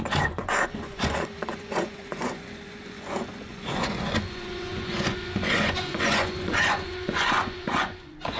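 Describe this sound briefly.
A hand scraper rasping old paint off a painted wooden sash window frame in quick, irregular strokes.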